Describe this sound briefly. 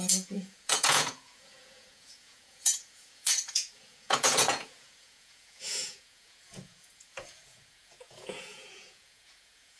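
KH 230 knitting machine being worked by hand.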